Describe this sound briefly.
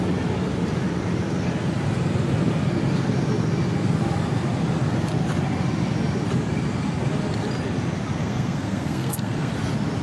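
Steady outdoor background noise, a low din like distant road traffic.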